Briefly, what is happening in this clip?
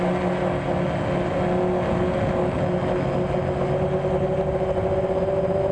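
DJI Phantom quadcopter's electric motors and propellers humming steadily, heard from the camera mounted on the drone.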